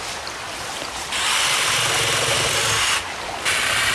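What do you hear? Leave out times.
Cordless drill driving screws into round wooden poles, running in three bursts.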